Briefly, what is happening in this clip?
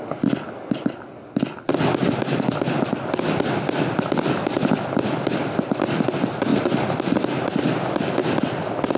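Dragon TLCP412-B compound fireworks cake firing a rapid, continuous volley of shots and bursts.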